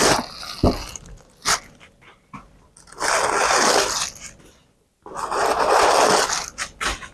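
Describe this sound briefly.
Tissue paper crinkling in three bursts as the packing stuffing inside a handbag is handled.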